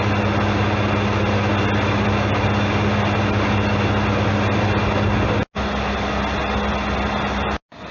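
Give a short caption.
A diesel railcar's engine running at a steady hum while the car stands. After a cut.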